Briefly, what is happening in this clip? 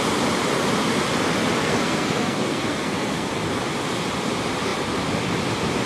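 Surf breaking on a sandy beach, a steady, even rushing roar mixed with wind.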